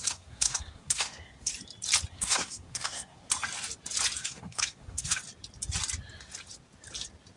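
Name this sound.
scraping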